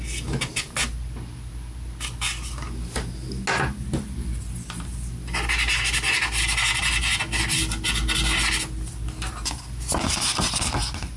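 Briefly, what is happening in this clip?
Close handling sounds of sticker work on a plastic model cup: a hobby knife scratching on a sticker sheet and tweezers tapping against plastic, heard as scattered small clicks and taps.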